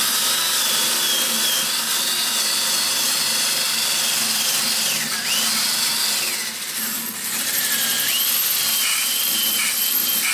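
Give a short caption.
Ryobi cordless drill spinning a wire wheel brush against the metal brake pedal assembly of a 1969 VW Beetle, stripping it to bare metal.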